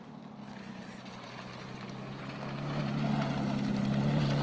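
Nissan Skyline's engine running steadily as the car approaches and drives past close by, getting louder until about three seconds in and then holding.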